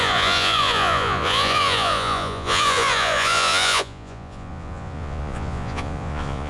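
Husqvarna T540i XP battery-powered top-handle chainsaw cutting in several bursts, its electric motor whine dropping in pitch as the chain bites into the wood and rising again between cuts. It stops suddenly about three and a half seconds in, leaving only faint ticks.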